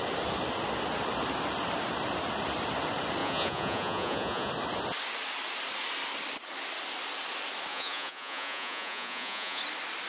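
Mountain river rushing over rocks, a steady hiss of flowing water. About five seconds in, the low rumble drops away abruptly, leaving a thinner, higher hiss.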